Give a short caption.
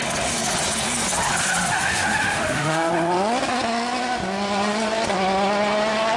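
Turbocharged four-cylinder rally cars accelerating hard through a corner, one a Citroën C3 WRC. The engine note climbs and drops in steps with quick gear changes, over tyre noise on the tarmac. There are three passes.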